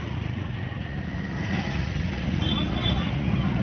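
JCB backhoe loader's diesel engine running steadily close by, growing gradually louder.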